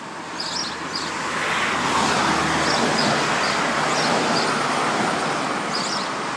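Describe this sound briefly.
Road vehicles driving past one after another, each a swell of engine and tyre noise that rises and fades away. There are two passing spells.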